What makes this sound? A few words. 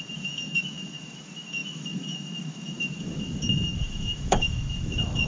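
landing net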